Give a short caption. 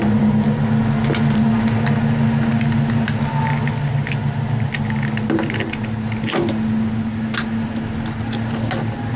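Small clicks and taps of a screwdriver and the plastic housing of a Nikon SB-800 flash as its case is unscrewed and pried open.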